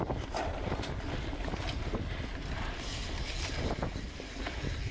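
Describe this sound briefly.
Wind buffeting the microphone of a camera riding on a mountain bike at race speed: a steady low rumble, broken by many short rattles and knocks from the bike going over rough ground.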